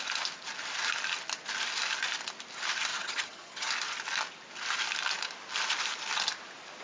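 Crispy fried rice-flour fries being tossed by hand in a bowl with masala powder: a dry, crunchy rattling in waves as the stiff pieces knock together, with a quick run of sharp clicks near the end. The hard, brittle sound is the sign that the fries are fried crisp.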